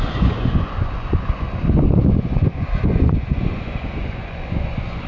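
Gusts of storm wind buffeting the microphone in an uneven low rumble, strongest about one and a half seconds in, over a steady hiss of rain.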